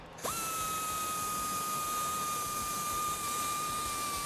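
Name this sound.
die grinder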